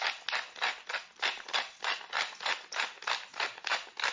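Pepper mill grinding black peppercorns, twisted back and forth in a steady rhythm of short crunching grinds, about three a second.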